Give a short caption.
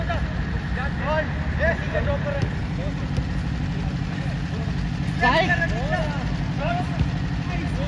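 Players' voices calling out across a small-sided football pitch, over a steady low engine-like hum, with a few sharp knocks of the ball being kicked.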